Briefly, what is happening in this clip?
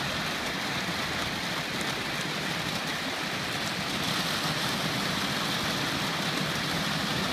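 A mass of 4-inch black plastic shade balls pouring out of a trailer and clattering down a reservoir's lined bank into the water: a dense, steady clatter that eases slightly over time.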